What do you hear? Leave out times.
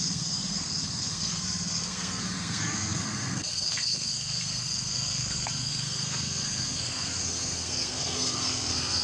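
Night insects, crickets among them, chirping steadily in rapid, even pulses.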